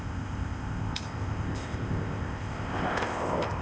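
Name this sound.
vehicle engine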